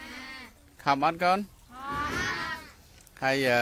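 Cattle mooing: a faint drawn-out moo at the start, then a louder, breathier moo about two seconds in.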